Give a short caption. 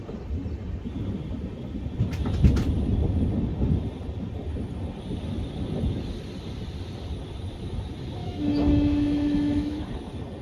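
Passenger train running on the rails, heard from on board.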